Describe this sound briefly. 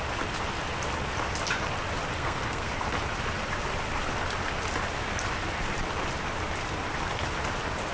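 Heavy rain falling steadily: a dense, even hiss scattered with frequent sharp ticks of single drops striking close by.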